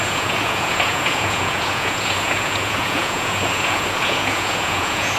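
Steady rush of muddy floodwater flowing along a drain.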